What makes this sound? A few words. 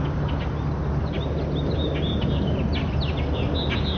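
birds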